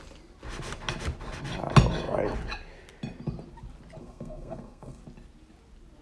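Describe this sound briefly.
A knife sawing through a salmon cake sandwich on a plate.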